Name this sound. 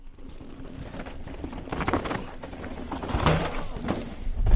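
bicycle tyres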